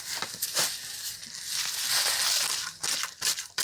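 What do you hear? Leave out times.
Spade blade driven into soil thick with dry grass, leaves and stalks and turning it over: a series of irregular sharp crunches and scrapes.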